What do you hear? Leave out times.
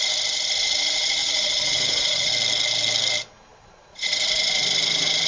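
Freshly sharpened bowl gouge cutting the inside wall of a bowl spinning on a wood lathe: a steady hiss of wood being sheared into shavings.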